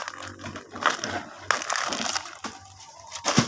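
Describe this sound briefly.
Plastic bags and instant-noodle packets rustling and crinkling as they are handled and packed. Irregular, with many short sharp crackles and clicks.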